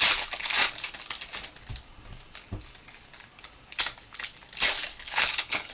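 Foil wrapper of a Panini basketball trading-card pack crinkling as it is torn and pulled open by hand, in irregular bursts.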